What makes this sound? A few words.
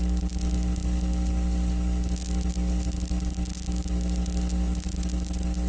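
electrical hum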